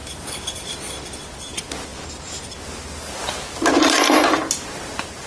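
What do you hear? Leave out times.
A few brief scrapes and knocks of wood being handled.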